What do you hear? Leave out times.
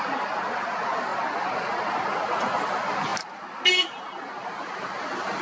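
Steady outdoor traffic noise.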